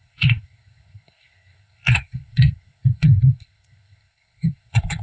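Computer keyboard keystrokes: separate key presses, singly and in pairs, then a quick run of typing about five seconds in.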